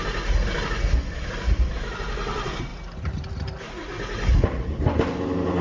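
Ford Mustang engine heard from inside the cabin, running rough just after a cold start. The revs surge several times, then it settles toward a steadier idle near the end.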